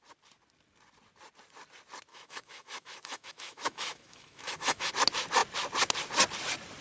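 Hand saw cutting through a log in quick, even rasping strokes that fade in from faint and grow loud by the middle. There is a single sharp click near the end.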